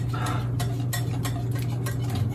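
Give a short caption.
Whisk stirring a thick peanut-butter and powdered-sugar sauce in a bowl, a run of light irregular ticks and clicks as it knocks the bowl, over a steady low hum.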